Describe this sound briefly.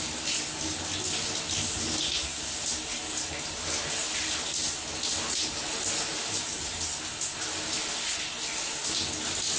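Shower water running and splattering steadily, with frequent short splashes.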